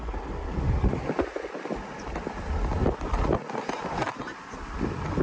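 Wind buffeting the microphone of a phone held at the window of a moving car, in uneven surges over the car's low road rumble.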